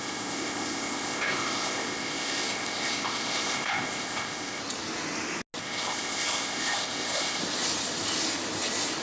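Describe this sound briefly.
Spatula stirring and scraping a thick coconut-and-sugar burfi mixture in a non-stick kadhai over the flame, with a low sizzle underneath.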